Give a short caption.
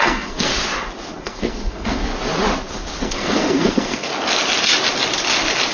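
Plastic bag rustling and crinkling as a canvas messenger bag is pulled out of it and unwrapped, with scattered sharp clicks and knocks from handling the bag.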